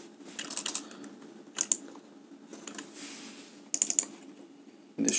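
Computer keyboard keystrokes in a few short bursts separated by pauses.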